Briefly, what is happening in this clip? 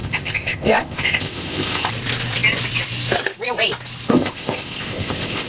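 Kitchen tap water running into a stainless steel sink while dishes are scrubbed with a dish wand and rinsed, with frequent clinks and knocks of dishes against each other and the sink.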